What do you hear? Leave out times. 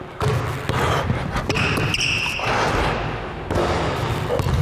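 Basketball dribbled hard on a hardwood gym floor, a run of sharp bounces.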